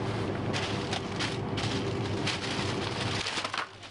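Paper baguette bags rustling and crinkling as baguettes are handled and dropped into a plastic shopping basket. A steady low hum runs under it and stops shortly before the end.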